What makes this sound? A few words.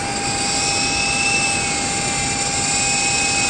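RC helicopter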